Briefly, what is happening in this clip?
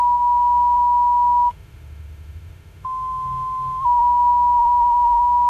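Fire dispatch two-tone sequential paging tones coming through Motorola Minitor pagers' speakers during a pager test.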